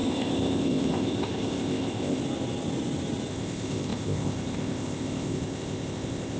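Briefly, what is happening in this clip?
Steady machine hum and rush of air from running cooling units and fans in an electrical equipment room, unchanging throughout.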